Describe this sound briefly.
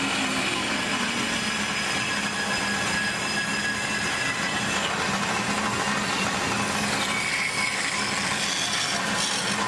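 Hyd-Mech S-20A horizontal band saw running, its blade cutting down through a bundle of metal tubes.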